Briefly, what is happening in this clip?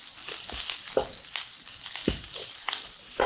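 Potatoes and onions frying in oil in a skillet, with a faint sizzle and a spatula scraping and knocking against the pan at irregular moments as they are stirred to coat them in the spices.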